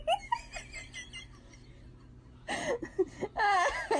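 A person laughing: quick giggles at first, then after a short lull a louder laugh that wavers in pitch near the end.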